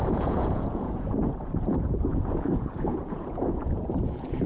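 Sea water splashing and sloshing over a sit-on-top kayak's deck as it is paddled through choppy water, in many short uneven splashes, with wind rumbling on the microphone.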